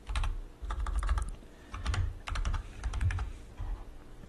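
Computer keyboard typing in several short bursts of keystrokes with brief pauses between.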